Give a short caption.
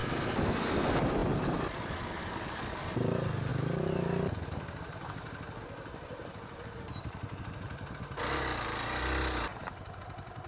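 Hero XPulse 200 single-cylinder motorcycle engine running on a rough dirt trail, with wind rushing over the helmet-mounted microphone.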